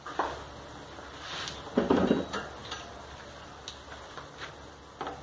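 Metal hand tools being picked up and handled, scattered light clinks and ticks with a louder clatter about one and a half seconds in.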